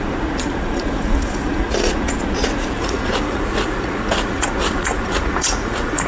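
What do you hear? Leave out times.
Close-miked eating sounds of a person chewing and biting crab meat, with wet mouth clicks and smacks at irregular intervals over a steady low hum.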